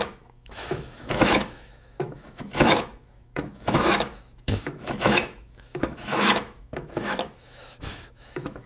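Wooden moving fillister plane cutting a rabbet along the edge of a board: repeated rasping shaving strokes at a steady pace, about one a second. Near the end the strokes grow lighter as the plane reaches full depth and stops cutting.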